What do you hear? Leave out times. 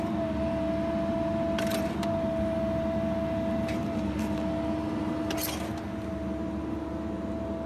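Hydraulic power unit of a Roddie pipe bursting system running with a steady hum.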